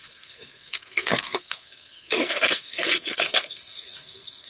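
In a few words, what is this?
dog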